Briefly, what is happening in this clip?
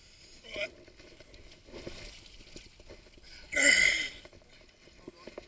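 Irregular scraping and rustling from a body-worn camera rubbing against tree bark.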